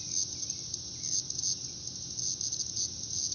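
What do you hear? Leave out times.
A chorus of cicadas: a steady, high-pitched buzzing drone.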